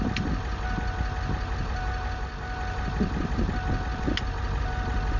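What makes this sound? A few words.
vehicle engine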